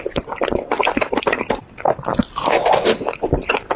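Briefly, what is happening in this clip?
Close-miked mouth sounds of a person eating soft, sugar-dusted filled doughnuts: chewing, biting and lip-smacking in a dense run of small clicks and smacks.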